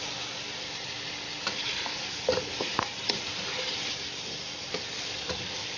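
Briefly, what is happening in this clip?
Bone-in beef pieces frying in hot oil with garlic paste and whole spices, sizzling steadily while a wooden spoon stirs them through the pot.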